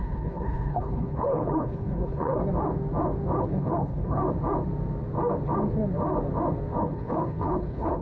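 Steady airliner cabin hum, overlaid from about one and a half seconds in until near the end by a run of short hoot-like tones, often in pairs, about two or three a second.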